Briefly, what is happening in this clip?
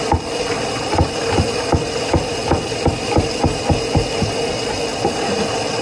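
Kitchen knife chopping scallions on a wooden cutting board.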